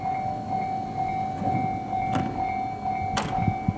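E131 series electric train standing at the platform, giving a steady whine that swells and fades slightly a few times a second over a low rumble. Two sharp clicks come about two and three and a half seconds in.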